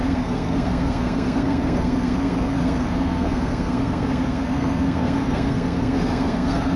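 Diesel railcar on the Kururi Line running along the track: a steady engine drone and low rumble, with wind blowing in through an open window and across the microphone.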